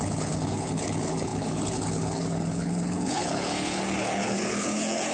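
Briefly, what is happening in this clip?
Two drag-racing muscle cars' engines, with a black Chevy Nova in the near lane, run loudly at the starting line in a steady deep drone.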